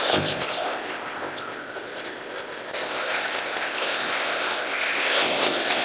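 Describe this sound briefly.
Several slot cars running around a plastic slot-car track: a steady whirr of small electric motors and the rattle of the cars in the slots.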